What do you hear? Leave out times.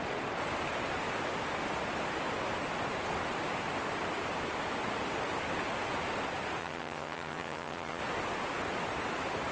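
Fast, shallow river water rushing over rocks in a small rapid close by: a loud, steady rush of white water.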